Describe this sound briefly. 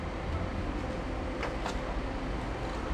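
City street ambience: steady traffic noise with low rumble, and voices of people in the street in the background.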